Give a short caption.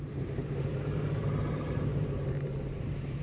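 Off-road SUV engine running under load while driving over sand dunes.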